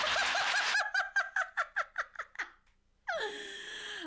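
A woman laughing hard in a quick run of short giggles that trails off after about two and a half seconds. Noisy background sound under the first second cuts off suddenly. A drawn-out voiced sound follows near the end.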